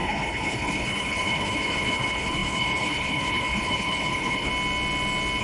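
24-volt brushless DC motor spinning under pedal control, giving a steady electrical whine. About half a second in it speeds up, the whine rising a little in pitch, then holds steady.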